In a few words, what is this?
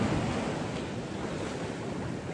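ocean waves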